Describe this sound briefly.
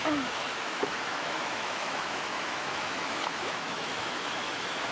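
Steady rushing of falling water from a fountain on a canal.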